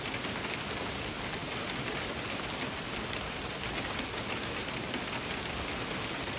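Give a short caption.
Hail and heavy rain falling in a dense, steady patter of small impacts.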